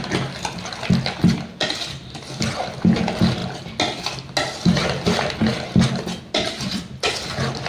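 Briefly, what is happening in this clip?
Wire whisk stirring thick, nut-filled cake batter quickly in a steel bowl.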